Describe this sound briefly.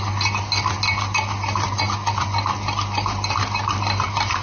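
Wire whisk beating roasted flour into water in a glass bowl, a rapid run of clicks and scrapes as the wires strike the glass, mixing it smooth so no lumps form.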